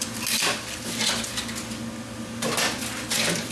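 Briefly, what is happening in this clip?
Scissors snipping leaves and stems off vivarium plants.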